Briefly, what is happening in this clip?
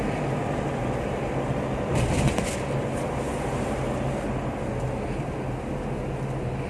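Road and engine noise inside a moving car's cabin: a steady low hum.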